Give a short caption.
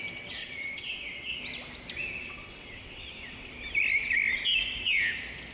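Small birds chirping and calling in quick runs of short, high notes over a faint outdoor background.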